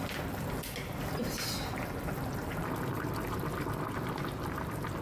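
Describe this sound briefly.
Diced vegetables stir-frying in olive oil in a nonstick pan: a loud, steady sizzle with a few clicks of the spatula.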